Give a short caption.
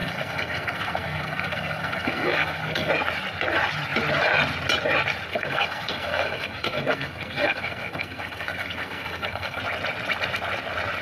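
Thick rajma curry masala sizzling steadily in a large pot.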